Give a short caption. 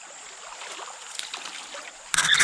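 Small creek trickling and gurgling over rocks, with small splashes.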